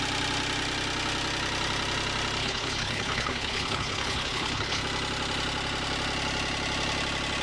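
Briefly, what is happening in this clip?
The yacht's small inboard marine diesel engine idling steadily.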